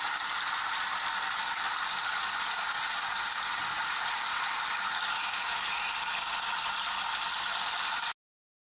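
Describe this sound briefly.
Many thin streams of water falling from the spillways of a two-tier tabletop waterfall fountain into the basins below, a steady splashing.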